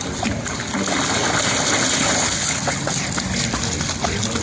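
Pugs paddling and wading through shallow floodwater: steady splashing and sloshing with small scattered ticks of water, a little louder from about a second in until past the middle.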